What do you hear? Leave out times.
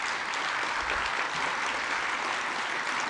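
Audience applauding.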